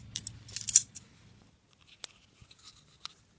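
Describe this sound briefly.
Small sharp metallic clicks and snips from scissors and a wire whip-finish tool handled close up while the tying thread of a jighead is finished and cut.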